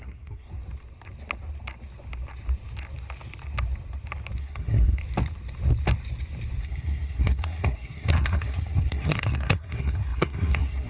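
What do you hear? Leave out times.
Wind buffeting the microphone of a kayak-mounted camera, with water splashing around a surf kayak as it rides a breaking wave.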